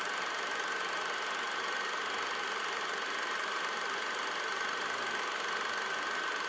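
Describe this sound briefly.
8mm film projector running steadily, a constant mechanical whir with a high tone held throughout.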